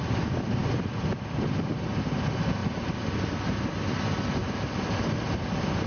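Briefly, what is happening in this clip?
2002 Dodge Ram's 24-valve Cummins 5.9 L inline-six turbo diesel running steadily under heavy load, towing a roughly 22,000 lb bulldozer on a gooseneck trailer in low range. Heard from outside the cab, mixed with road noise.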